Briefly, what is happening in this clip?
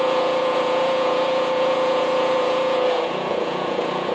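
Pressure washer spraying a seat belt's webbing: a steady pump whine over the hiss of the water jet.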